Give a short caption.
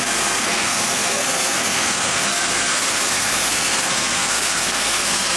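Corn flakes production line machinery running: a steady, even rushing noise with a faint constant hum, from the rotating drum and conveyors carrying the flakes.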